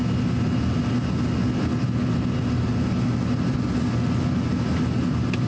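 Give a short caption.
Steady cabin noise of an Embraer regional jet's rear-mounted turbofans during the climb after takeoff, heard from inside the cabin: an even low drone with a faint high whine running through it.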